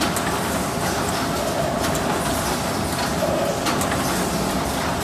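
HM-ZD350D automatic rigid box making machine running: a steady mechanical din with a hum and scattered sharp clicks from its moving parts, and a brief high beep-like tone near the end.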